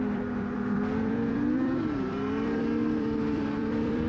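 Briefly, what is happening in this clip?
Snowmobile engine heard from the rider's seat, pitch rising and falling with the throttle.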